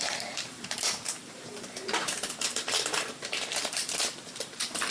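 Small foil or plastic toy packet crinkling and crackling as it is opened by hand and the toy is pulled out, in irregular crackles with a sharper one about a second in.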